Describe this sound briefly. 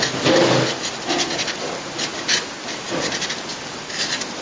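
Black marker pen drawing on paper taped to a wall: faint, short, irregular scratching strokes.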